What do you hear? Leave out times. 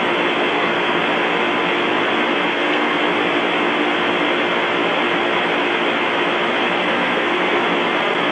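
Steady hiss of the Soyuz capsule's open crew audio channel during third-stage powered flight, with a faint steady hum beneath it. The hiss is cut off above a narrow band, as on a radio link.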